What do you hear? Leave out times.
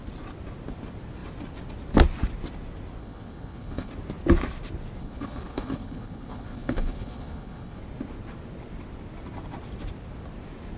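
Cardboard box being knocked and scratched.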